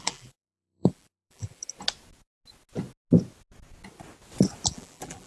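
About half a dozen faint, irregularly spaced clicks and taps of computer mouse and keyboard handling at a desk, with near silence between them.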